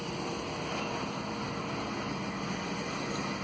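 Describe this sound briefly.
Diesel-electric freight locomotive running as it slowly moves a train of hopper wagons along the track: a steady rumble of engine and wheels on rail, with a faint steady whine throughout.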